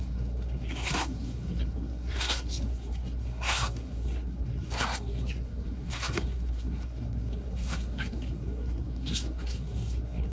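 Rigid plastic toploader card holders clicking and scraping against one another as they are flipped through one at a time: a short, faint click about every second and a quarter, over a low steady hum.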